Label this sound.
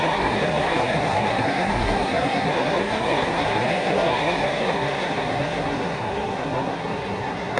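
stream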